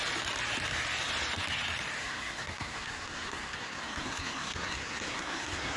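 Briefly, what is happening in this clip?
HO scale model trains, an E5 Shinkansen set and a freight train of tank cars, running on KATO Unitrack on an elevated viaduct: a steady clattering rattle of the wheels rolling over the track.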